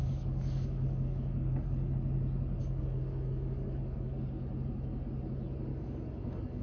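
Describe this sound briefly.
Truck engine idling steadily.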